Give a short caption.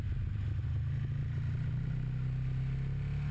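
Motorcycle engine running under way.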